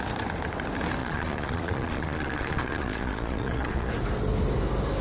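Road traffic and a vehicle engine running nearby, a steady low hum, with a sharp knock right at the start and light clicking on top.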